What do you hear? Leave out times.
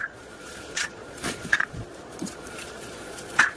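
Fresh pea pods being split open by hand, with scattered sharp clicks as the pods snap and peas drop onto a steel plate, over a faint steady high whine.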